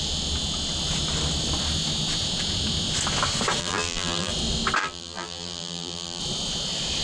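Steady high-pitched hiss with a faint whine from the running propane heater and sonar flashers inside an ice-fishing shelter. A few short clicks and squeaks come midway, the sharpest about four and a half seconds in.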